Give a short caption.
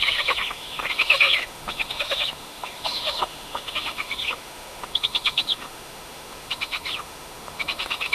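Black stork nestlings begging.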